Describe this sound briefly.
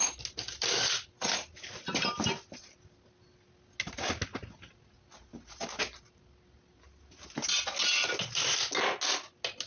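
Hand ratchet clicking in short, irregular runs, with metal clinks, as bolts are backed out of the lower end of a Honda D16Y7 engine block to free the crankshaft.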